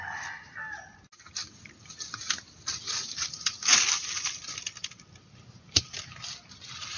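A rooster crows once, about a second long, near the start. Then dry corn stalks, leaves and husks rustle and crackle irregularly as ears of corn are picked from the plants, with a sharp crack near the end.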